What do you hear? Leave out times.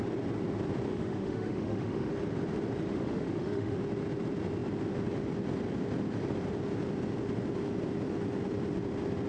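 Boeing 737-300 cabin noise in flight from a seat over the wing: the steady rush of its CFM56 jet engines and airflow, with a constant hum running through it.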